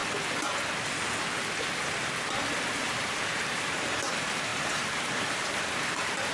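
Stainless steel tongs clicking sharply about five times against the grill grate and a steel pan as skewers are lifted off a charcoal kettle grill, over a steady hiss.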